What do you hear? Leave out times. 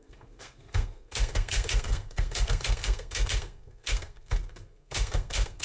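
Smith-Corona Silent-Super manual typewriter being typed on: runs of quick keystrokes.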